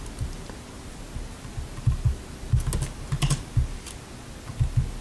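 Typing on a computer keyboard: scattered keystrokes in short clusters, about two and a half seconds in and again near the end.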